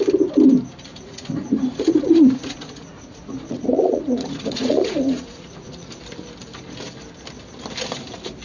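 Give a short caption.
Domestic pigeons cooing in a loft.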